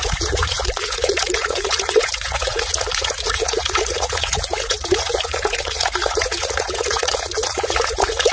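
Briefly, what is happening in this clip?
Water falling steadily into a stone temple water basin (sugwak) with a continuous pouring, splashing sound.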